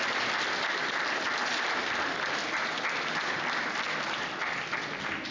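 Audience applauding: a crowd of many people clapping steadily, easing off slightly near the end.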